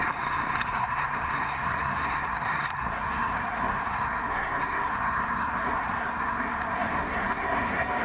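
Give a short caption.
Tunnel-hull jet boat's V8 engine running steadily at speed.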